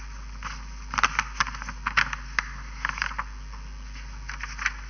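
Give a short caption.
Writing on a board.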